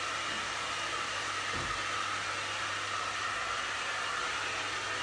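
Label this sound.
hair dryer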